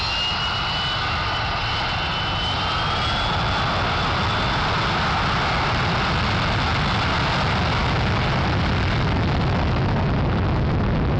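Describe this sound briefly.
Boeing 727-100's three Pratt & Whitney JT8D turbofan engines: a whine at low power.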